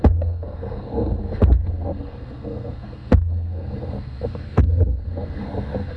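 Canoe paddle knocking against the canoe's hull or gunwale on each stroke: four sharp knocks about a second and a half apart, over a steady low rumble of the moving canoe.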